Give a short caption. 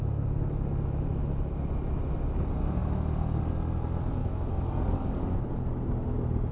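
Suzuki V-Strom 650 XT's 645 cc V-twin engine running under way, with steady road and wind rumble.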